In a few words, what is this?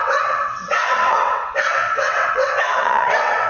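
dogs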